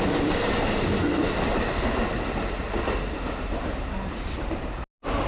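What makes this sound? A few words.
train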